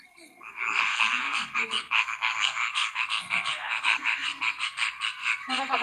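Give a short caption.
A chorus of frogs croaking in fast, dense pulses.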